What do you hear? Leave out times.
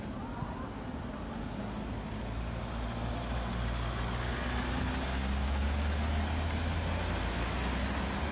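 Street traffic, with a van passing close by.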